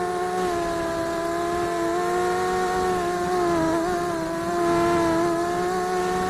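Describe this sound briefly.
Four Tiger MT1306 3100kv brushless motors spinning GemFan 5x3 two-blade propellers on a mini H quadcopter, heard from a camera mounted on the frame.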